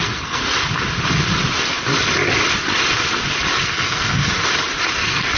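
Dry fallen leaves rustling and crackling under dogs running and playing and a person walking through them, with a short dog vocalisation about two and a half seconds in.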